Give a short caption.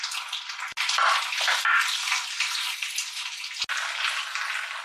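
Potatoes, onion and green peppers sizzling as they fry in a cast iron wok while being stirred with a wooden spatula.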